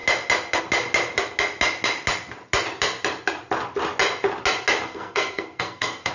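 Rim of a steel tumbler rapidly chopping kothu parotta on a tawa: a fast, even clatter of metal-on-metal strikes, about six a second, with a light ringing tone. There is a short break about two and a half seconds in, and the chopping stops near the end.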